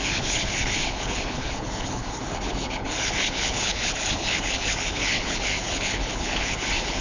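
Whiteboard eraser wiping a whiteboard in repeated quick back-and-forth strokes, a dry rubbing hiss.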